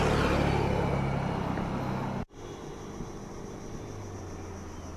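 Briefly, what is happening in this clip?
Road traffic passing close on a bridge.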